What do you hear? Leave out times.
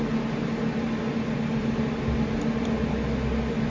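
Lock pick working the pins inside an Assa Ruko Flexcore high-security cylinder.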